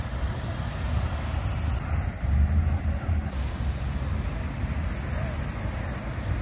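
Water fountain splashing: a steady rushing noise with a deep rumble underneath, which swells briefly about two seconds in.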